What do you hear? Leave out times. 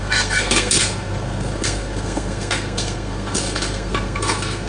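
Crow pecking and prying at a tin pencil case with its beak, the metal clicking and clattering in irregular sharp taps, some in quick runs, as it works the case open to get at the treats inside.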